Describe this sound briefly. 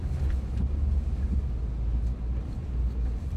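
Steady low road rumble inside a moving car's cabin.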